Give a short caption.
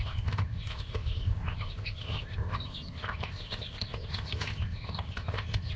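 A flock of young native chickens calling continuously in many short, high peeps while pecking at feed in a bottle feeder's tray, with scattered sharp clicks of beaks on the tray. A steady low hum runs underneath.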